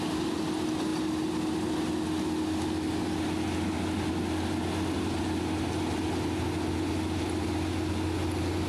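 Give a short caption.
Diesel engine of a Plasser PBR-400U-RS ballast regulator running steadily, close up, with a constant low hum.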